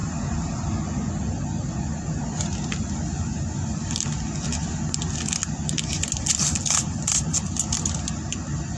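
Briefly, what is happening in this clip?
Steady low hum of a car engine idling, heard inside the cabin, with scattered small clicks and crackles from a plastic sushi pack being handled and food being eaten.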